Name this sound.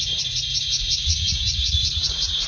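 kitten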